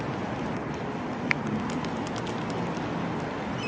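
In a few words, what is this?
ambience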